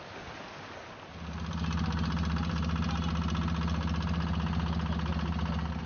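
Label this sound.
boat engine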